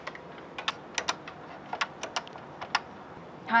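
Keys on a desk telephone's keypad being pressed, a dozen or so light clicks at uneven intervals, as voicemail is keyed up for playback. A recorded voice starts just before the end.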